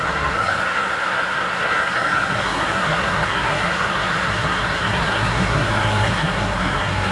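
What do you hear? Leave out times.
Kubota M6040SU tractor's diesel engine running steadily while it pulls a disc plough through dry ground.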